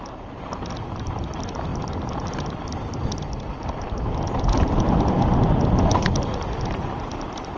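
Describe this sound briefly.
Wind buffeting the microphone of a camera riding on a mountain bike at speed down a dirt trail, with tyres rolling and crunching over loose dirt and gravel and small rattles from the bike.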